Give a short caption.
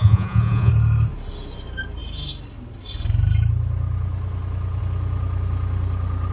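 Broken rocks clattering and scraping as a backhoe loader's bucket tips them into a steel truck body.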